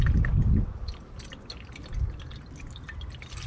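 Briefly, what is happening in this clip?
Antifreeze poured from a plastic jug into a car's coolant reservoir, trickling and splashing into the filler neck.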